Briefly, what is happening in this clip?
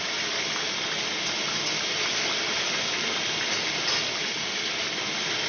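Hot oil sizzling steadily in a large wok of deep-frying fish.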